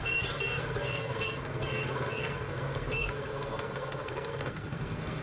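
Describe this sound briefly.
A steady low engine hum.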